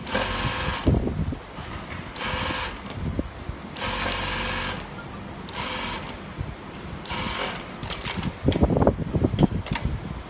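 Industrial chain-stitch bottom hemming machine sewing a denim jeans hem, running in short bursts of about a second with pauses between. A cluster of clicks and knocks comes near the end.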